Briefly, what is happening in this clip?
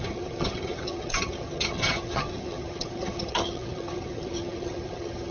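Small clicks, taps and brief scraping as hands handle the magic eye socket and its lead wires on a metal radio chassis.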